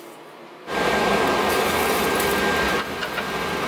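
A forge fire blown hard with forced air: after a quiet start, a loud steady rush with a thin whine begins about a second in. It eases a little near the end, where a few sharp crackles and pops come through.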